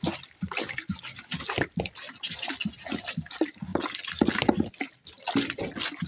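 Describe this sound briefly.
Home-made soundscape of a stormy sea performed by schoolchildren: a dense stream of clicks, splashes and dripping water sounds.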